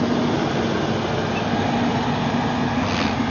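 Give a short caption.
Caterpillar 140K motor grader's diesel engine running steadily under load as the machine pushes and spreads asphalt mix with its blade.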